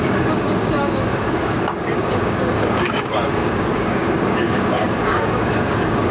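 Cabin noise inside a taxiing Boeing 747-400 airliner: a steady engine and air-conditioning rumble with passengers talking indistinctly in the background. A single sharp click about one and a half seconds in.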